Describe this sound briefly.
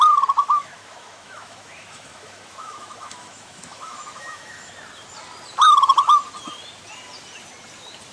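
Zebra dove (perkutut) singing.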